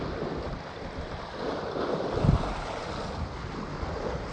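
Wind blowing across the microphone over a steady wash of sea water, with a short low gust about two and a half seconds in.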